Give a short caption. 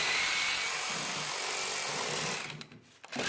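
Electric drill with a long masonry bit boring into a concrete wall footing.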